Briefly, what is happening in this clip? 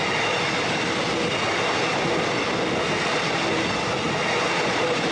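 Metro Trains Melbourne X'Trapolis 100 electric multiple unit approaching and passing close by.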